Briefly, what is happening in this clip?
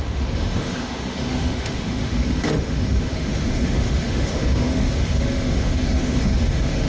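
Aluminium Eaton supercharger being lowered by hand onto the engine and settled into place.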